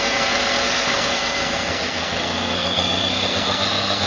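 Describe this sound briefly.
Pulling tractor's engine running hard and loud as it drags the weight sled down the track.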